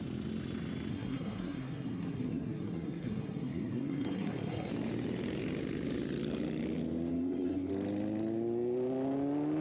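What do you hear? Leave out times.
Kawasaki Z800 inline-four engine under way.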